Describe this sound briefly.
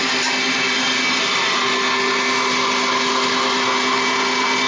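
Electric meat grinder motor running steadily with a constant hum, grinding soaked bread.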